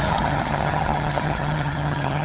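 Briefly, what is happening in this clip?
Diesel engine of a 2015 Freightliner Coronado semi tractor running low as the truck starts off.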